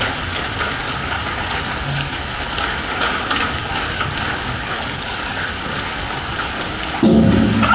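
Steady hiss and hum of turned-up electric guitar amplifiers idling between chords. About six and a half seconds in, a loud electric guitar chord is struck and rings on.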